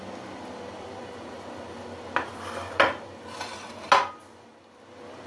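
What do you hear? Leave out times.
Glass dishes knocking and clinking together on a stone countertop.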